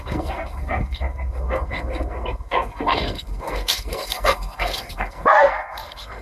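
Dogs playing along a wire fence, panting and whining, with one loud bark about five and a half seconds in.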